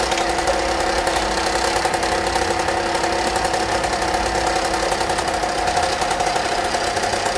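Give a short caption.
Level crossing warning bell ringing with a rapid, continuous ticking chime while the barriers are down.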